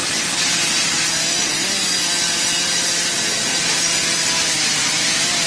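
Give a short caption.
Sawmill band saw running and cutting lengthwise through a log: a steady rasping of the blade through the wood.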